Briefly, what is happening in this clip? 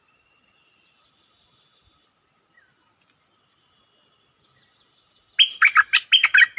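Stripe-throated bulbul singing.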